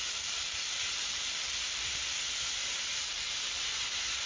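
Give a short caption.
Shredded potatoes and vegetables sizzling in hot oil in a frying pan, a steady hiss, with a couple of faint clicks from the metal spoon stirring them.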